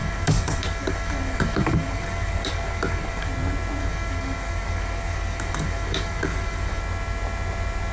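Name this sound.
computer keyboard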